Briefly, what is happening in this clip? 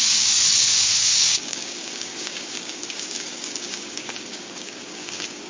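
Beef tripe and small intestine sizzling and spitting on a hot stone-coated griddle as they grill.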